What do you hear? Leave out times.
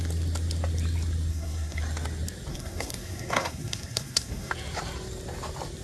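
Open wood fire crackling, with scattered, irregular sharp pops.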